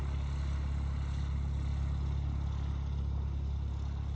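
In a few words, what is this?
propeller airplane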